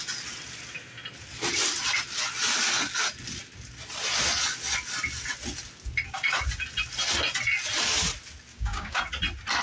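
Clear plastic packaging crinkling and rustling in irregular bursts, with a few sharp clicks, as a light fixture is handled and unpacked.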